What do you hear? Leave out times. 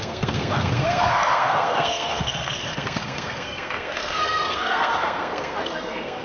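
Sabre fencing exchange: quick footwork thumps on the piste and clicks of blade contact.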